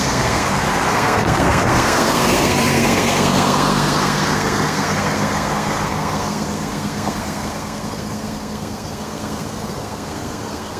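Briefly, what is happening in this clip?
Road vehicles driving past over a level crossing.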